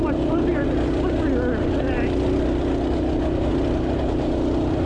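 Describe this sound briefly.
Off-road motorcycle engine running steadily under part throttle while riding.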